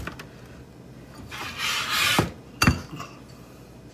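Bottom of a drinking glass rubbed in granulated sugar on a plate, a gritty scrape lasting under a second, followed by two sharp knocks of the glass against the plate about half a second apart.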